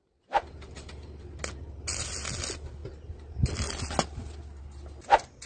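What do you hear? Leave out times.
Stick arc welding: the electrode arcs against the chain-link wire and steel post with a continuous crackling sizzle.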